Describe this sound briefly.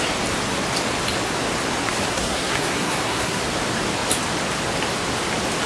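A steady, even hiss, with a few faint clicks and smacks from a group of kittens eating together.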